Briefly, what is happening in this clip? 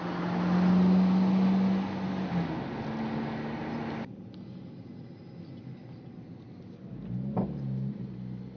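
Honda Civic Si's 2.4-litre four-cylinder heard from inside the cabin.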